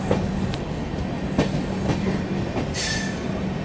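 The Mumbai Janata Express passing by, its wheels clacking over the rail joints over a steady low hum, with a short hiss about three seconds in.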